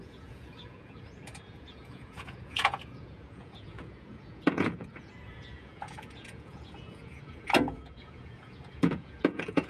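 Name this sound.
hand tools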